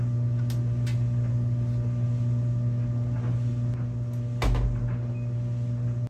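Washing machine running with a steady electric hum. A couple of light clicks come about half a second in, and a louder knock with a thud about four and a half seconds in. The hum cuts off abruptly just before the end.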